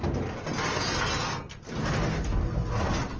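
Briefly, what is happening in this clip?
Scrap metal being shifted and loaded: repeated scraping and clattering of metal pieces dragged and knocked together, in several bouts with short pauses.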